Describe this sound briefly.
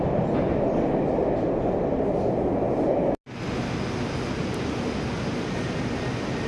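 Moskva-2020 metro train heard from inside the car as it runs through the tunnel: a loud, steady rumble of wheels and running gear.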